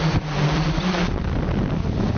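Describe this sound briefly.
DJI F550 hexacopter's six electric motors and propellers running with a steady hum, heard through the onboard camera with heavy wind rush on the microphone. The motors are working hard to hold position against strong high-altitude wind.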